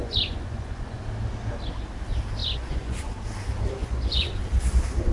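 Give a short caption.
A small bird chirping outdoors.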